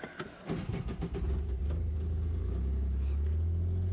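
Side-by-side UTV's engine, after a few clicks and knocks, starts up about a second in and settles into a steady low running drone.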